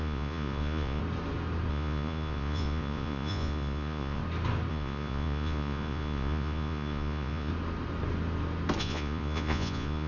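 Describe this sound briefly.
Scattered metallic clicks and clinks of a hand wrench working the bolts on a car's rear brake caliper, with a few dull thumps, over a steady low hum.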